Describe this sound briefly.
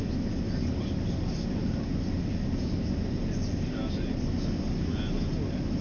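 Steady low rumble inside a streetcar, heard from the passenger cabin, with faint scattered ticks and rattles over it.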